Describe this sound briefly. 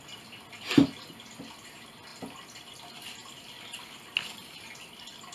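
A fork knocking against a plate a few times during eating.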